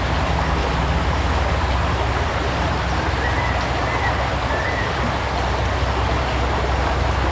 中路坑溼地, 桃米生態村 - Bird and Stream
Bird and Stream
Zoom H2n MS+XY